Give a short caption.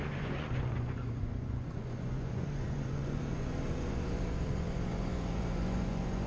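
Polaris Sportsman ATV engine running under way.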